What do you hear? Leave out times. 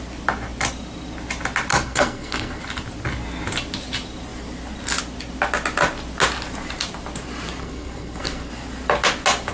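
Small screwdriver turning screws back into the plastic underside of a laptop: scattered sharp clicks and ticks of the driver, screws and plastic case, some in quick little clusters.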